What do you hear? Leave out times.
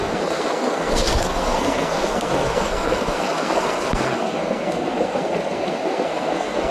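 Water of a rocky mountain stream running steadily over stones.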